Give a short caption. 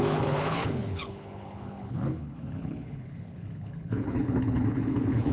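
Two drag cars launching off the line, their engines rising in pitch as they pull away.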